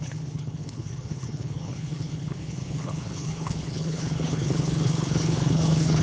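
A vehicle engine running steadily, growing louder from about three and a half seconds in.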